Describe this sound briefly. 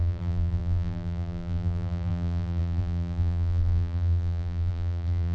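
Motorcycle engine running at low speed.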